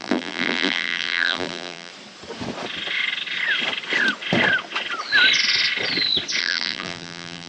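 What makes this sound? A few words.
animal calls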